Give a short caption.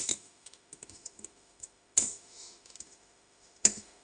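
Flush cutters snipping excess resistor leads off a circuit board.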